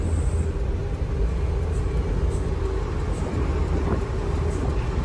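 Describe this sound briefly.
Steady low engine drone and road noise heard inside a bus cab cruising on a highway, with a faint high whine through part of it.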